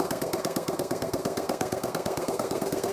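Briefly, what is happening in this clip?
1981 Honda GL500 V-twin engine running on its stand: loud, with a rapid, even beat of firing pulses.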